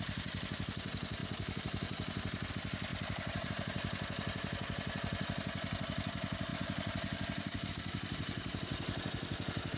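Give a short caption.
Wheel Horse 252H lawn tractor's 12.5 HP Kawasaki single-cylinder engine running steadily, an even, rapid firing beat that holds the same speed throughout.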